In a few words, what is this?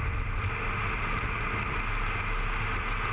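car engine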